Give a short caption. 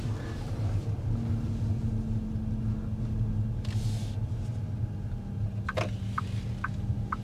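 Road and tyre noise heard inside the cabin of an XPeng G6 electric SUV moving slowly in traffic.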